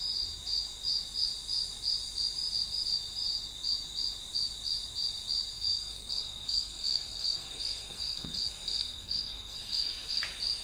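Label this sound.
insect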